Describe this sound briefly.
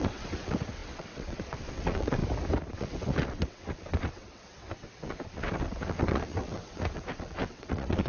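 Category 4 hurricane-force wind in the back eyewall, blasting the microphone in irregular gusts that rise and fall, with violent wind-driven rain.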